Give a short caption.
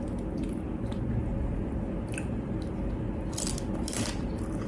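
Close-up crunching and chewing of crispy deep-fried pork.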